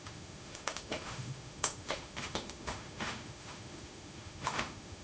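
Slime being handled by hand: a few faint, scattered clicks and pops, the sharpest about two seconds in, over near silence.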